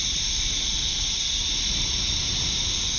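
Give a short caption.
Zipline trolley pulleys running fast along the steel cable.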